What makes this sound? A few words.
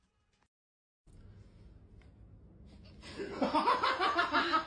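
laughter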